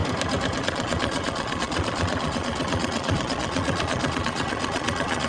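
Baby Lock embroidery machine running at reduced speed with a rapid, even stitching rhythm, sewing a tack-down stitch through thick layers of fabric, insulated lining and batting in the hoop.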